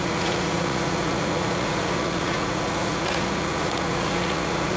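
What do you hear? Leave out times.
Steady electrical hum over an even background hiss, with a few faint clicks.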